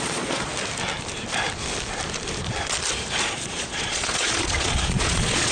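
Paper sandwich wrapper crinkling as a foot-long sub is unwrapped by hand, in short rustling bursts: one about halfway through, another about a second later, and the loudest near the end.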